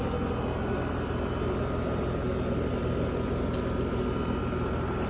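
Steady low mechanical hum with a faint high steady whine over it, unchanging throughout.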